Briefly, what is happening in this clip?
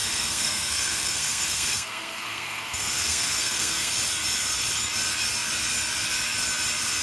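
Electric arc (stick) welding on a steel truck leaf spring.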